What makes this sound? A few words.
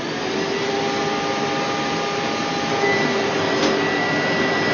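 carpet cleaner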